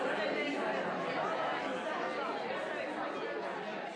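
Many people talking at once in a large room: the hubbub of a standing reception, with no one voice standing out, fading gradually.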